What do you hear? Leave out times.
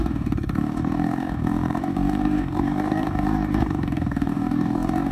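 1994 Evinrude two-stroke outboard motor running steadily out of the water, cooled by a garden hose on a flushing muff, its revs wavering slightly.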